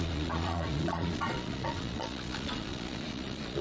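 Metal spatula scraping and knocking against a steel wok, about eight strokes over the first three seconds, as fried anchovies are stirred into sambal chilli paste. A steady low sizzle of the simmering paste runs underneath.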